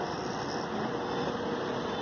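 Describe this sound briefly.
Busy road traffic: a steady rush of passing cars and trucks.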